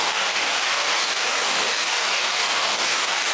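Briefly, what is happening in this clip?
Shallow mountain stream rushing and splashing over boulders in a narrow rock gorge: a steady, even hiss of running water.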